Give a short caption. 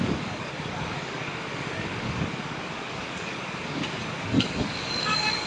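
Floodwater pouring through the open gates of a river barrage.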